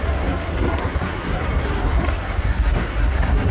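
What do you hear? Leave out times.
Open-sided safari bus moving along a forest track: a steady low engine rumble with wind noise through the open sides.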